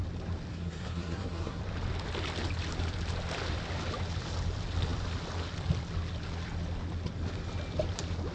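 Seaside shore ambience: a steady low rumble under an even hiss of wind and water.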